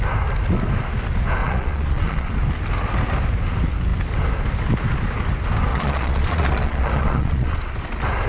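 Wind noise on an action camera's microphone from a fast mountain-bike descent, over a steady low rumble of tyres rolling on a dry, dusty dirt trail.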